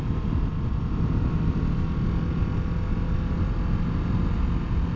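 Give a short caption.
Kawasaki Ninja 650's parallel-twin engine running steadily as the motorcycle cruises, over a constant rush of wind and road noise.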